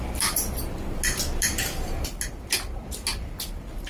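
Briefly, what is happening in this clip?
Metal forks and spoons clinking and scraping against a steel tray and a plate of food.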